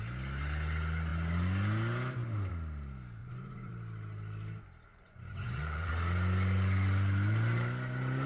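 1994 Suzuki Sidekick's 1.6-litre four-cylinder engine revving hard twice as it claws through deep mud, the pitch climbing and then falling each time, over a steady hiss of spinning tyres.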